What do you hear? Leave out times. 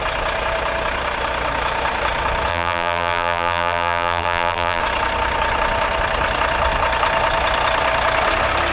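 1997 Freightliner FLD 120's Cummins N14+ diesel engine running at low speed as the truck rolls slowly closer, growing steadily louder, with a steady high note over the engine sound.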